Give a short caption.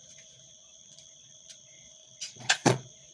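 A hot glue gun set down on a wooden tabletop.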